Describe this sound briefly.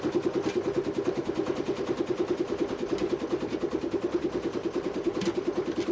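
Mercedes-Benz refuse lorry's diesel engine idling with a steady, fast pulse.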